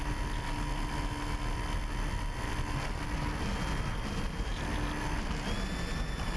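Multiplex FunCub electric RC plane in flight, heard from its onboard camera: the brushless motor and propeller whine steadily under heavy wind rush over the microphone. A high whine rises a little in pitch near the end.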